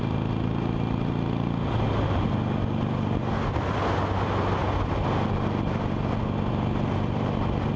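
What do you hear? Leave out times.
Harley-Davidson Sportster 883's air-cooled V-twin heard from the saddle at road speed.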